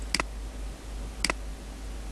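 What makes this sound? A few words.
computer mouse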